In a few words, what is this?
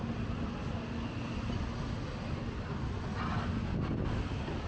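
market ambience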